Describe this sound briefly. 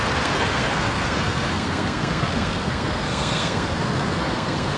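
Rushing stream water: a steady, even rush that runs on without a break.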